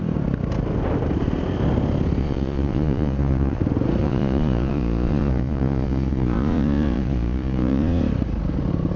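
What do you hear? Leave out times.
Dirt bike engine running under way, its revs rising and falling.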